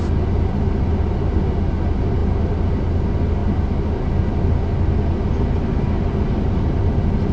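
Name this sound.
truck engine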